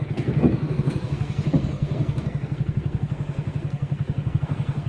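An engine idling with a steady, even chug of about ten pulses a second, and a few light knocks in the first two seconds.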